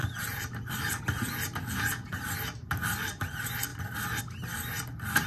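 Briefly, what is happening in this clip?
Wicked Edge guided sharpener: hand-held stone paddles stroked against the steel edge of a clamped recurve pocket knife, a rasping scrape repeated stroke after stroke with brief breaks between strokes.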